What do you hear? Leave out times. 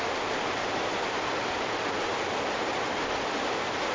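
Mountain stream rushing over rocks into a pool, a steady, even rush of flowing water.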